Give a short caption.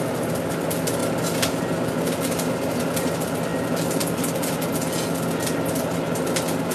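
Food sizzling and crackling in a frying pan on the stove, with many small irregular pops over a steady low hum.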